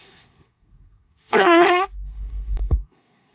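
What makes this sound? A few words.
fart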